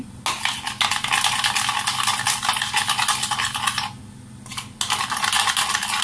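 Metal spoon beating rapidly against the inside of a plastic mixing bowl, a fast run of clicks and scrapes. It stops briefly about four seconds in, then starts again.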